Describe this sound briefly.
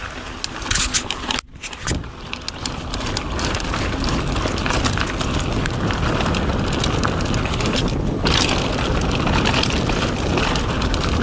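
Riding a mountain bike along a dirt trail: wind rushing over the camera microphone, with rattles and knocks from the bike on the rough ground.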